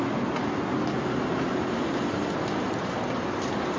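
Steady city street traffic noise: a continuous wash of cars and engines on a wide avenue, with a low steady engine hum under it.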